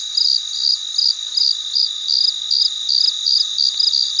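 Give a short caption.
Crickets chirping.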